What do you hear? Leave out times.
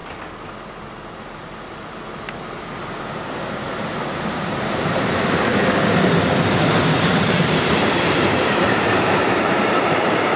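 Freight train hauled by two ÖBB electric locomotives, a class 1116 Taurus and a class 1144, passing close by on the track.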